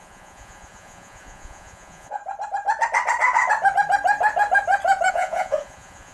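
A civet's mating call, given in heat: a rapid chattering run of pitched notes, about eight or nine a second. It starts about two seconds in, lasts about three and a half seconds, rises slightly in pitch, then sags and stops abruptly.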